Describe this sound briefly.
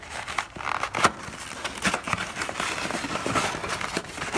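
Cardboard and polystyrene packaging being handled and opened: continuous scraping, rustling and crackling.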